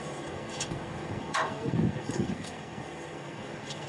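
A single sharp metallic clank from boat-trailer hardware with a short ring, followed by a dull low thump, over a faint steady hum.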